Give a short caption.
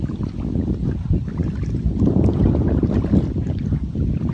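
Paddle strokes of a one-person inflatable kayak.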